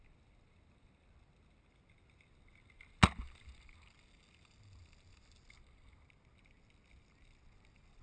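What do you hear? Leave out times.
Bicycle rolling over wet concrete, a steady hiss of tyre and riding noise.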